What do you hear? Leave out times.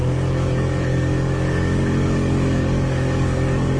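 ATV engine running under throttle on a rocky dirt trail, its pitch rising and falling as the rider works the throttle.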